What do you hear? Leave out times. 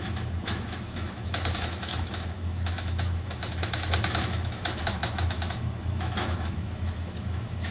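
Wire pet cage clicking and rattling in bursts of rapid clicks as kittens paw and scrabble at the bars chasing a pompom toy, over a steady low hum.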